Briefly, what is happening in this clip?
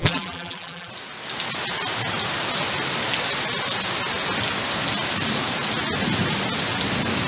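Steady heavy tropical downpour, a continuous hiss of rain falling on the lake and the surrounding leaves.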